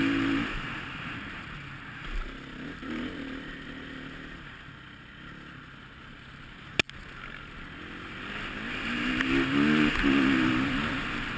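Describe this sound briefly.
Motocross bike engine revving up and down again and again as the rider accelerates and backs off along a dirt track, over a steady rushing hiss.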